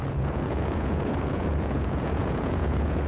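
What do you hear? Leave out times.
Quadcopter drone's electric motors and propellers humming steadily, heard up close from the drone's own camera, with the pitch shifting a little as it hovers and turns.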